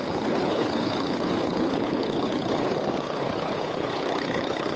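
Steady running of a vehicle engine on the move, with even road noise.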